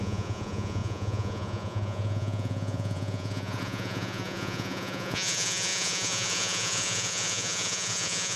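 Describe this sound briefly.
Kisankraft petrol engine running steadily, driving the vacuum pump of a single-bucket milking machine.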